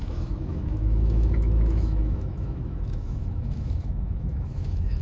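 Low, steady rumble of a car driving slowly, engine and tyres, swelling louder about a second in and then settling back.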